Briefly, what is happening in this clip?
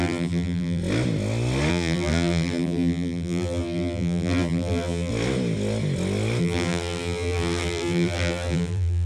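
A dirt bike's engine revved up and down over and over as the bike is worked through a deep mud rut.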